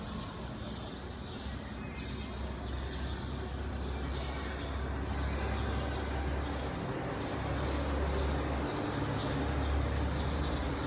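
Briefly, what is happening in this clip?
Steady low rumble and background hiss, with faint bird chirps now and then.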